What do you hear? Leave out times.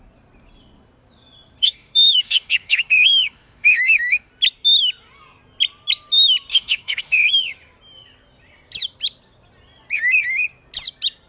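Oriental magpie-robin singing loudly.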